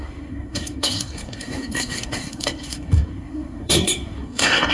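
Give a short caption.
A metal teaspoon clinking against a ceramic mug and a glass jar as instant coffee granules are spooned into the mug.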